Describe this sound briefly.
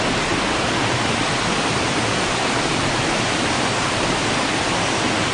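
Waterfall: the steady rush of falling water, an even hiss with no breaks.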